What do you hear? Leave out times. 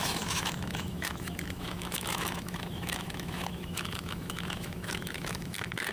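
Clear plastic zip-top bags and soft-plastic lure packets crinkling and rustling as hands rummage through them. The rustling is irregular.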